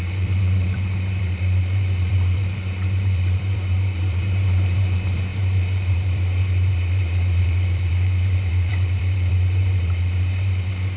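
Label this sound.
outboard motor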